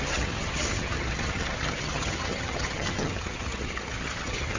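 Steady rain falling on wet ground and puddles, a constant hiss with faint drop ticks. A single low thump stands out about three seconds in.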